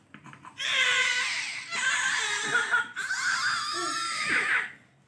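A baby making long, high-pitched cries, four in a row with short breaks between them.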